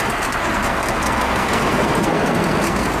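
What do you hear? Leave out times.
Hotteok batter frying in oil on a flat steel griddle, a steady sizzle, with street-stall noise and a low hum under it.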